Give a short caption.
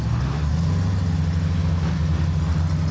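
An offroad Jeep's V8 engine revving through a flooded clay mud hole, the revs rising and falling again and again.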